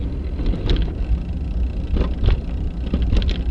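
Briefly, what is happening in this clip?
A bicycle being ridden over cracked pavement, heard from a camera on its rear rack: a steady low rumble of wind on the microphone and tyre noise, with scattered clicks and rattles from the rack and bag over bumps.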